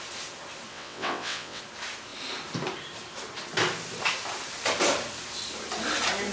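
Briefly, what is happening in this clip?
Clinks and clatter of dishes, pans and metal utensils: about a dozen separate knocks at irregular intervals.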